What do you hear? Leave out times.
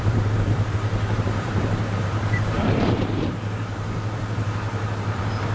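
Class 55 Deltic diesel locomotive idling at a standstill, its Napier Deltic two-stroke opposed-piston engines giving a steady low drone with a faint steady whine above it.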